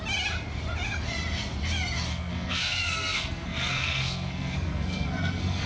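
Little corellas screeching, a run of harsh calls about one every half second to second, the longest and loudest near the middle, over a steady low hum.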